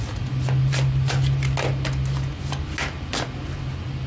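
A deck of tarot cards being shuffled by hand: irregular sharp card snaps and slides, a few each second, thinning out near the end.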